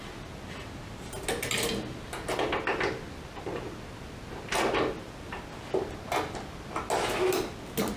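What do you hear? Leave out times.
Hydraulic hoses and metal fittings being handled and fitted by hand: irregular light clicks, clinks and short scrapes.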